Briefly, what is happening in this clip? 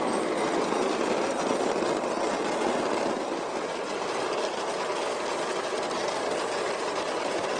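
Thousands of 15–17 mm glass marbles rolling en masse across a wooden marble run, clicking against each other and against the board's wooden obstacles and rails: a dense, steady rattling clatter.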